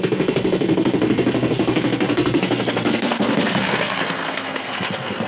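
Low-flying two-bladed Army helicopter passing overhead, its rotor blades beating in a loud, rapid, even chop of about ten beats a second. The chop eases somewhat in the last second or two.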